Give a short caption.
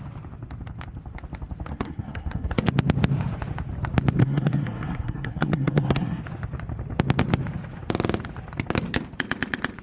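Blank-firing machine guns and rifles in a mock battle.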